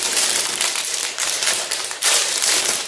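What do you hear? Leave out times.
Foil-and-plastic Magnum ice cream bar wrappers crinkling and rustling as they are torn open and peeled off the bars.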